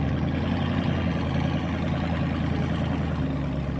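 Motorboat engine running steadily, a low even drone that holds without breaks.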